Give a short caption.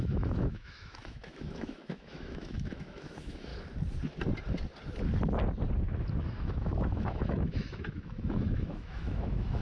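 Wind buffeting the microphone in gusts.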